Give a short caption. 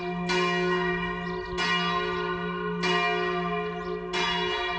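Full peal of four swinging church bells, the largest tuned to G-flat, rung together in the Tyrolean way: a steady stream of overlapping strikes, each leaving a long hum under the next.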